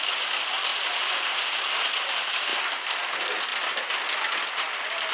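Steady hurricane rain falling, a constant hiss flecked with the ticks of individual drops.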